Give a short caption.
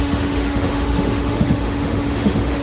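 Passenger express train running, heard from inside the coach.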